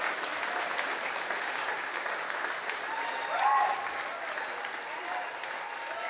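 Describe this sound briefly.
Live audience applauding, with voices calling out over the clapping.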